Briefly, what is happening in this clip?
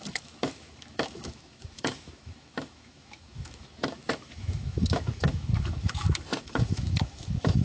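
Water lapping against the hull of a small outrigger boat, with scattered small clicks and taps.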